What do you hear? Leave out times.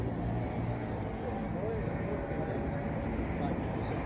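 City street traffic noise, a steady rumble.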